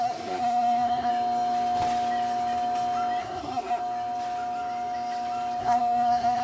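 Gold T-bar vibrating facial massager buzzing with a steady, unbroken hum, with a few faint clicks over it.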